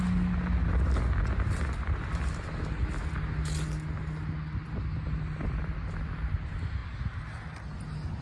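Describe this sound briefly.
Road traffic passing on a nearby highway: a low rumble with a steady engine hum through most of the clip and tyre hiss that swells and fades, with a few small clicks.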